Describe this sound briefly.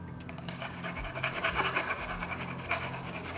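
Flat hand file rasping back and forth across the freshly cut end of a carbon-fibre fork steerer tube, smoothing the cut edge. The filing comes in three runs.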